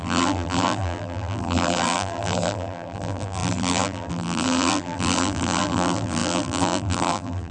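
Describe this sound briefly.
Monster truck engine revving hard over and over, each throttle burst rising and falling in pitch.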